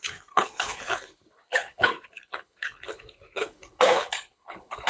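People eating pounded yam with ogbono soup, making quick, irregular chewing and mouth sounds.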